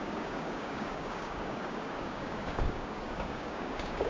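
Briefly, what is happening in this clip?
A mountain stream's water rushing steadily.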